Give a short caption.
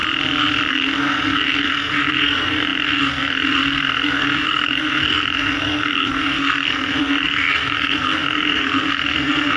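Chorus of many frogs calling together after a rainstorm. A dense mass of rapid pulsing high calls sits over a steady lower calling note, without a break.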